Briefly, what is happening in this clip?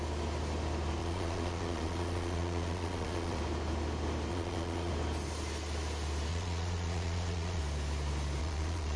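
Sawmill band saw running with a steady low hum.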